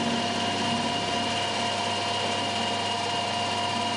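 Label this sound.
lathe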